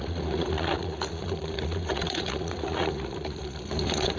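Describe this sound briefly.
Mountain bike ridden fast down a dirt forest trail.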